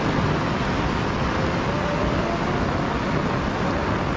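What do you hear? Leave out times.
Heavy rain falling steadily, a dense even hiss.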